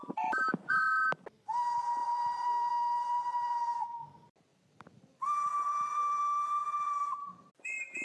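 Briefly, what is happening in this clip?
A series of steam locomotive whistle blasts: several short two-note toots.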